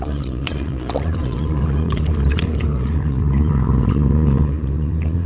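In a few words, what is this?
boat motor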